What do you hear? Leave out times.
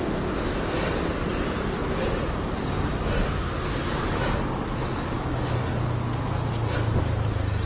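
Steady wind and road noise from a bicycle ride along a city street, with car traffic running alongside.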